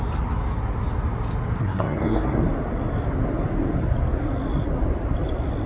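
Crickets trilling steadily, a high, finely pulsing chorus that grows stronger about two seconds in, over a low rumble.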